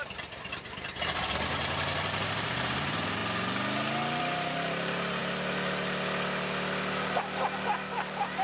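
MG off-roader's engine revving up over about three seconds and held at high revs as it spins its mud tyres through deep mud, then dropping off near the end.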